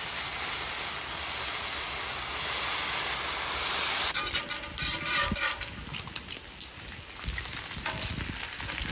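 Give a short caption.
Raw bacon strips sizzling on the hot steel top of a Camp Chef Gridiron flat-top griddle.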